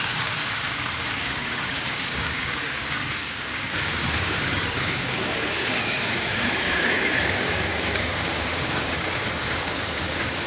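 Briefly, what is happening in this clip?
Battery-powered Plarail toy trains, among them a Seibu 9000 series model, running on plastic track.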